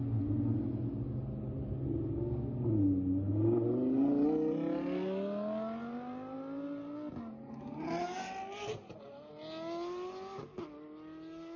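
Supercar engine at full throttle, accelerating hard: its pitch climbs steadily for several seconds, then drops and climbs again at three quick upshifts in the second half.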